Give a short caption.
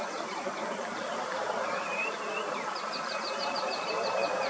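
Outdoor ambience of buzzing and whining insects.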